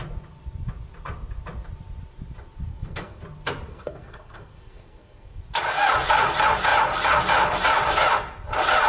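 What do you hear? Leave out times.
Starter cranking the freshly rebuilt four-cylinder diesel of a Case 580C tractor loader on a low battery, turning it over unevenly without it catching.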